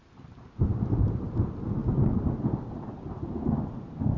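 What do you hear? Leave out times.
Thunder.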